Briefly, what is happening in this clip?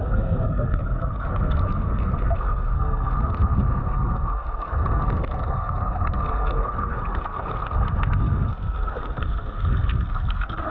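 Underwater sound picked up by a camera in the water.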